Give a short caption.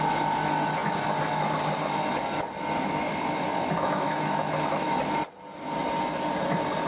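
Wire mesh roll welding machine running: a loud, steady mechanical din with a steady high hum, dipping briefly several times.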